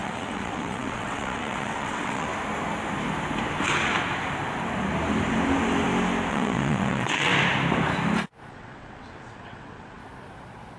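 Street noise with a vehicle engine running, and two sharp cracks about three and a half and seven seconds in. It cuts off abruptly near the end to a quieter steady hum.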